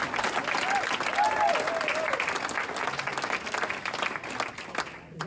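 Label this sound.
applause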